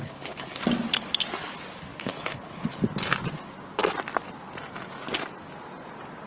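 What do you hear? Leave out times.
Irregular scuffs, crunches and clicks of boots moving on gravelly ground and of the magnet-fishing rope being handled.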